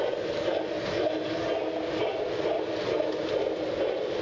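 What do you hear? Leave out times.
Lionel O-gauge model train running on the layout: a steady rumble of the locomotive's motor and metal wheels rolling on the track, with faint quick ticks over it.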